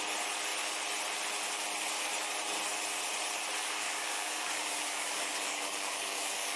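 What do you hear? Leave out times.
Powered parachute's engine and pusher propeller running steadily at high power through the takeoff roll and climb, a buzzing engine note over a strong rush of propeller wind.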